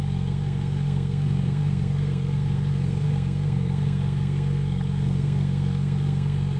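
Ferrari 458's 4.5-litre V8 idling steadily, heard from underneath the car.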